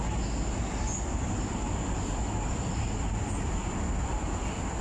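Steady outdoor rumble, low and uneven, with a continuous high-pitched insect drone running over it.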